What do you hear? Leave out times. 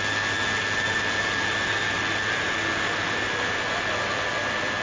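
A steady high-pitched whine over a loud rushing hiss and a low hum; the hiss and hum fade away gradually over the half minute, leaving mostly the thin high whine.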